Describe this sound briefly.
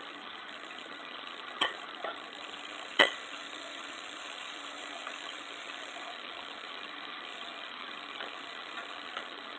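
Yellow snapper pieces frying in coconut oil, a steady sizzle.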